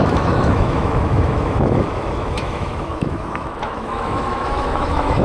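Freedare Saiga electric fat-tire bike being ridden off-road: wind buffeting the microphone and tyre rumble, with a thin electric motor whine that fades out in the middle and comes back near the end.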